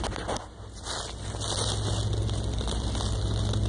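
Rustling and crackling of leaf litter and plant foliage being handled, with a few sharp clicks about half a second in and scattered short rustles after.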